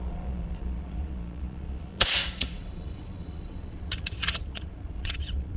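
A single shot from an FX Airguns Panthera 700 .22 PCP air rifle: one sharp crack about two seconds in, with a short snap just after. A quick series of metallic clicks follows as the rifle's action is worked, over a steady low hum.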